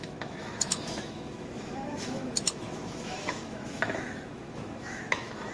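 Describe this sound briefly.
Long metal ladle clinking and scraping against the sides of a large metal cooking pot as thick gravy is stirred.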